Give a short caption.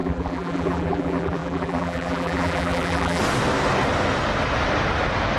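Jet aircraft engine noise.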